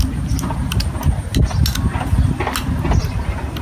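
A spoon clicking and scraping against a small bowl as a thick paste is stirred, in irregular light ticks over a low steady rumble.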